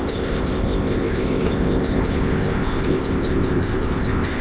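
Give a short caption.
Insects, taken for crickets, trilling steadily in a thin, high tone with faint regular pulses, over a continuous low rumble.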